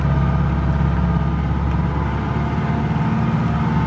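Mahindra Jeep 4x4's engine running steadily as it crawls along a rough jungle track, heard from inside the jeep.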